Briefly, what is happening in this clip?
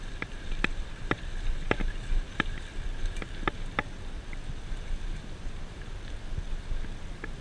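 Bicycle ride on an asphalt road: wind rumbling on the microphone, with irregular sharp clicks and rattles from the bike as it rolls over the surface.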